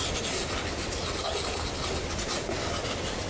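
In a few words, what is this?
glue bottle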